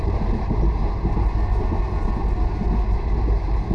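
Passenger train running at speed, heard from an open coach doorway: a steady, loud rumble of wheels on rail.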